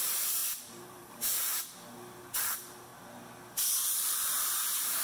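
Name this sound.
CNC router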